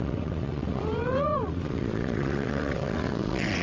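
Yamaha Banshee 350's twin-cylinder two-stroke engine with DMC 916 exhaust pipes running. About a second in, its pitch rises and then drops again.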